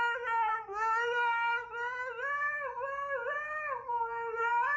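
Siberian husky howling: one long, pitched howl that wavers up and down in small rises and dips.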